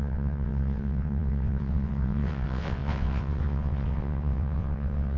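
Low, steady engine drone of a boat out on the water, with wind on the microphone, and a brief scratchy noise about two and a half seconds in.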